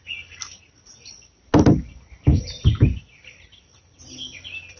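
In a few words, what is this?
air rifle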